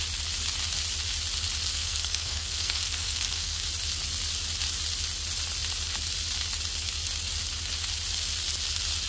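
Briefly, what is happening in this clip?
Onion smash burger patties, topped with melted cheese, sizzling steadily on a hot flat-top griddle, over a steady low hum.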